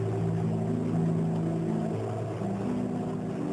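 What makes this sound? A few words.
motorboat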